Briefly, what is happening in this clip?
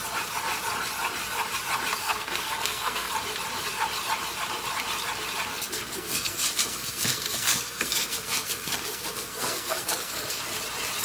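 Beaten egg sizzling in a frying pan on medium heat while it is stirred with chopsticks and sets into scrambled egg, with light scraping and taps of the chopsticks on the pan. The sizzle grows slowly louder.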